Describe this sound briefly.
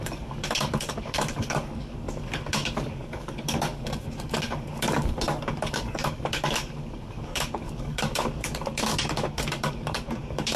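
Hailstones pelting the house and its window.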